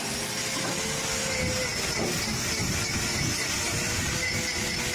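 Steady hiss with a faint steady hum from the air-over-hydraulic system of a cattle hoof-trimming chute, with a few low knocks about one and a half to two and a half seconds in.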